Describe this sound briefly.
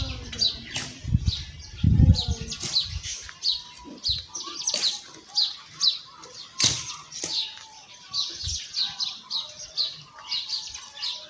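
Small birds chirping over and over in short high notes, faint.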